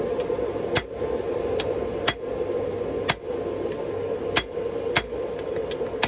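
Blacksmith's hand hammer striking a red-hot bar of railroad tie plate steel on an anvil, making a set down: single blows at an uneven pace, about one a second, over a steady hum.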